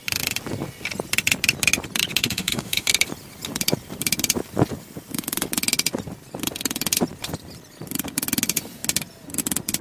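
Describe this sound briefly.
Hammer driving nails into the plywood panels of a speaker box.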